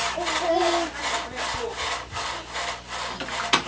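Repeated scraping strokes, about four a second, with a sharper click near the end.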